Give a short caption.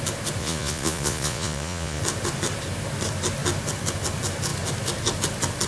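Felting needle stabbing repeatedly through wool fiber and felt into the work mat.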